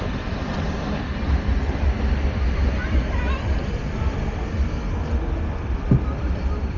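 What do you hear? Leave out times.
Outdoor city ambience: indistinct chatter of people over a steady low rumble of traffic.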